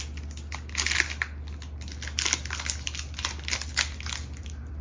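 A Kind nut bar's plastic wrapper being torn open and crinkled by hand: irregular crackling, busiest in the middle and stopping near the end.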